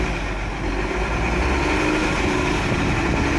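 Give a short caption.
Heavy truck engine labouring and revving as the truck churns through deep mud.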